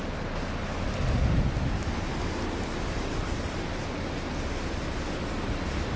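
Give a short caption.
Fast floodwater rushing, a steady wash of water noise, mixed with wind noise on the microphone.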